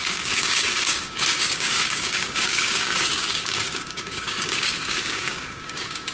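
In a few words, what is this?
paper wrapping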